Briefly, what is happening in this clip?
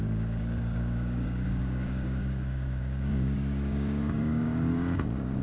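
Yamaha TDM900's parallel-twin engine pulling under load.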